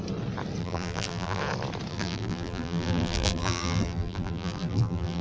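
Alfa Romeo car heard from inside the cabin while driving slowly on a snowy dirt track: a steady low engine and tyre rumble with scattered clicks and knocks.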